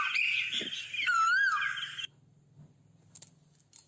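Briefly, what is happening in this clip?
Asian koel calling.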